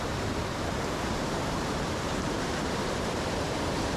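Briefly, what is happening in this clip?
Rushing water, a steady roar that grows gradually louder.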